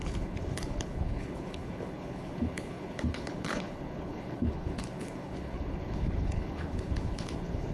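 Scissors snipping and plastic wrapping and packing tape crackling as a taped cardboard parcel is cut open: scattered short clicks and crinkles, the sharpest a little under halfway through.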